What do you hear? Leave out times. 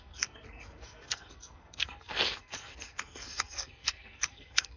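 A person slurping and chewing potato noodles from a bowl of soup.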